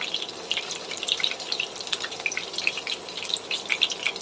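Onion flower stalks deep-frying in hot oil in a wok: a steady sizzle with many small, irregular crackles and pops.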